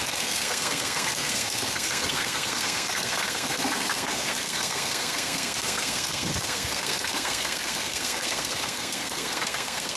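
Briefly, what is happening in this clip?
Thunderstorm rain falling steadily, with a little hail still mixed in. A few low thumps break in.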